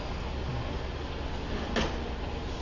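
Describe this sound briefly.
Metal knocks from a spanner on the steel clamp nuts of a manual HDPE butt welding machine.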